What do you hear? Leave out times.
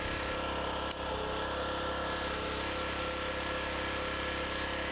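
Small portable generator engine running steadily on a little gasoline with HHO (hydrogen-oxygen gas from an electrolyzer) fed into its intake.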